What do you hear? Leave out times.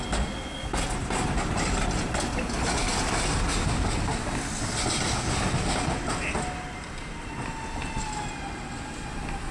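Iyo Railway streetcar running through a street-track junction.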